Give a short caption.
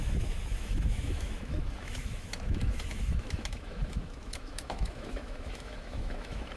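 Mountain bike riding over a rough dirt trail: a gusty low rumble of wind on the microphone and tyres, with scattered clicks and rattles from the bike.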